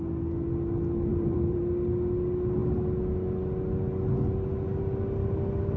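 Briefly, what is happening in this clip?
2014 Aston Martin Vanquish's 5.9-litre V12 pulling under acceleration, heard from inside the cabin, its note rising slowly and evenly as the revs climb, over a low road rumble.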